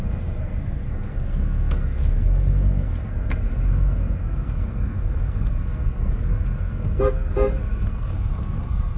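Steady low rumble of engine and road noise inside a moving car, with two short beeps of a car horn about seven seconds in.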